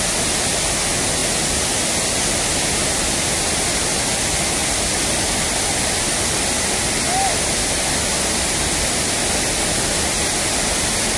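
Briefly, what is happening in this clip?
Floodwater from an overtopped river weir rushing steadily across the ground.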